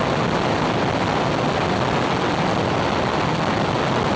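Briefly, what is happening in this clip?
Small propeller aeroplane in cruise flight: a loud, steady rush of engine, propeller and airflow noise that does not change.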